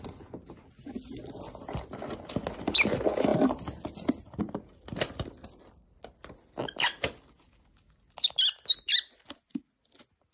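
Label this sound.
lovebird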